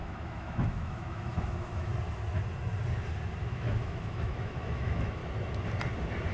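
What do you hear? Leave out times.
Cabin of a Keihan 8000 series limited-express train running at speed.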